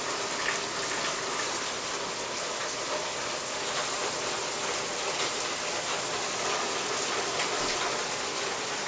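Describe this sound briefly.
Heavy rain pouring down in a torrential downpour.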